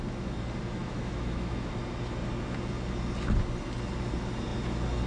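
Steady low mains-frequency hum of refrigerated drink display cases and freezers running in a small shop, with a single sharp thump about three and a half seconds in.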